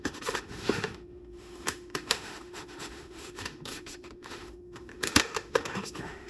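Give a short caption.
Plastic blister packaging of a die-cast model truck being handled and pried open: a run of sharp clicks, crackles and scrapes.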